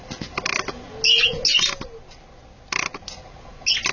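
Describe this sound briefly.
Budgerigar laying an egg, giving short scratchy squeaks in clusters.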